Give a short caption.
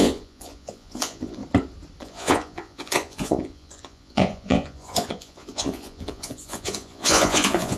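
A cardboard retail box being handled and opened by hand: irregular taps, knocks and scrapes of cardboard.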